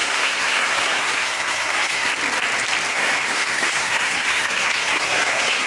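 A large audience applauding steadily, welcoming a guest speaker onto the stage.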